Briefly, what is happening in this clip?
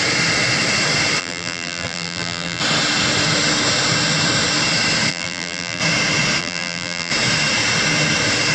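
Spindle of a TR-1530 CNC router running at high speed while its bit engraves lines into a board. It is a steady high whine over a hiss of cutting, with a lower hum beneath.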